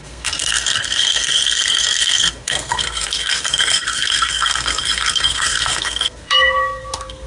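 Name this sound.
spoon stirring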